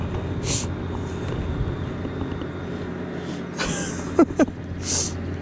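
Steady low hum of a boat motor, with three short hissing bursts over it.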